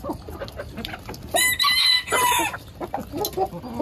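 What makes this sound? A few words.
chicken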